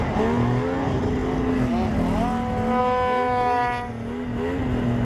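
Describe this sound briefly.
Yamaha Mountain Max 700 snowmobile's two-stroke triple engine running hard through deep powder, its pitch rising and falling over and over as the throttle is worked.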